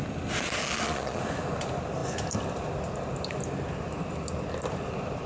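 Used engine oil draining in a stream from a car's oil pan into a drain pan during an oil change: a steady, even pouring with a few faint drips and ticks, and a light click about half a second in.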